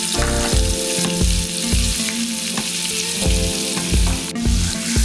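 Butter melting and foaming in hot oil in a non-stick frying pan, sizzling steadily.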